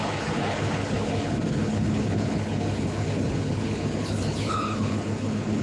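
Elevator car travelling down, with the steady hum and rumble of the ride. A brief high squeak comes about four and a half seconds in.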